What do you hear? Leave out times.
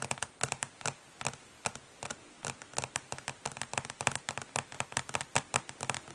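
Long natural fingernails tapping fast and lightly on the hard plastic lid of an eyeshadow palette.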